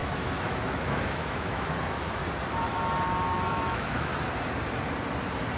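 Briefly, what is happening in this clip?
Street traffic ambience: a steady rumble and hiss of passing vehicles.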